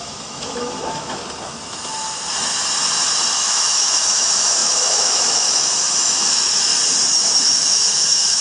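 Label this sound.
steam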